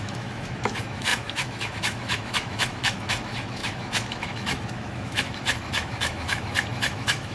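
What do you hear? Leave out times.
Chef's knife chopping green onions on a wooden cutting board.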